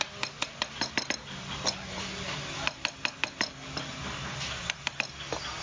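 Wooden mallet striking the handle of a wood-carving gouge, driving it into the wood: sharp knocks, about four to six a second, in runs with short pauses between.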